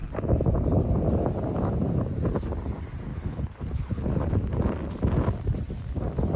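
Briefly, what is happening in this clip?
Wind buffeting the phone's microphone: a low, uneven rumble that swells and drops in gusts.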